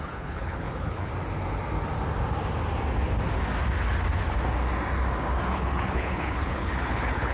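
Road traffic going past: a steady low rumble of vehicles that builds over the first few seconds and then holds.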